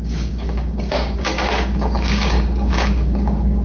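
Hands rolling a filled crepe on a plastic plate: faint rustling with a few sharp taps, the clearest about a second in, over a steady low hum.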